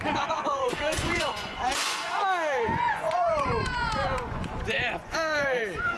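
Several voices shouting and calling out over a soccer field, with a few sharp smacks of a soccer ball being kicked, the loudest about one and a half seconds in.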